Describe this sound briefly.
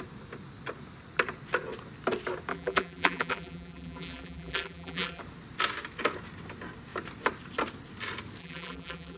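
Irregular light clicks and knocks from a 7mm nut driver backing screws out of the plastic housing of a Ford Super Duty power-telescoping towing mirror, the housing rattling as it is handled.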